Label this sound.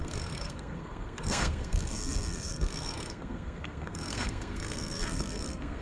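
fishing reel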